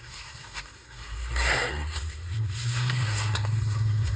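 Soft rustle of paper being handled, about one and a half seconds in, with a few faint ticks. A low steady hum comes in after that and holds.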